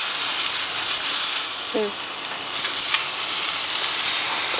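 Salmon fillets sizzling on hot grill grates: a steady hiss. A brief vocal sound about two seconds in, and a couple of faint ticks from the spatula on the grates.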